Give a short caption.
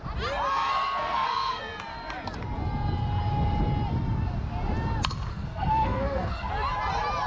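Girls' voices calling and chanting across a softball field, high-pitched and often held, over a steady low rumble.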